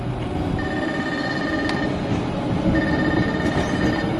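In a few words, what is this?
level crossing signal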